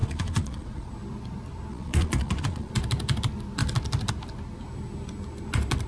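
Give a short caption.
Keys of an EPSON Direct Endeavor NY40S laptop keyboard being pressed in short runs of clicks with pauses between them, each key tested in turn for its sound and feel.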